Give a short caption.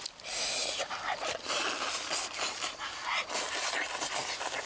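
Someone eating grilled chicken wing and shredded green papaya salad up close: chewing and lip smacking in bursts, with many short wet mouth clicks.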